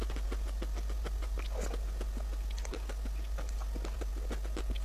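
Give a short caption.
Close-miked mouth sounds of eating soft cream mousse cake: many small wet clicks and smacks of lips, tongue and a metal spoon, irregular and quick. A steady low hum runs underneath.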